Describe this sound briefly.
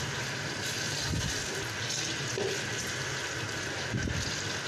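Sliced onions sizzling in hot oil in an aluminium pressure cooker as a steady hiss, stirred with a wooden spatula that knocks and scrapes against the pot now and then.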